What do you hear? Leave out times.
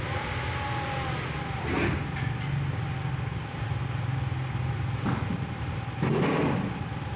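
Tow truck engine running steadily with a thin steady whine over it.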